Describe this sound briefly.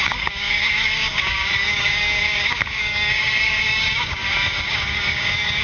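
TM K9C 125 cc two-stroke shifter kart engine at racing speed, its pitch climbing and falling again and again as it revs up the straights and drops back for the corners, over a heavy rush of wind on the onboard microphone.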